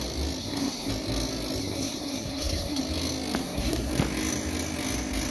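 Toshiba e-Studio 2010AC colour copier running with a steady mechanical grinding noise from inside, the sign of a faulty intermediate transfer belt (ITB) cleaner.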